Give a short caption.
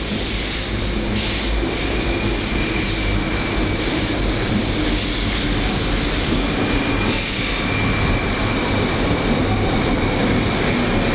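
A 200 Series Shinkansen train pulling into the platform and rolling slowly past, a steady rumble of wheels and running gear.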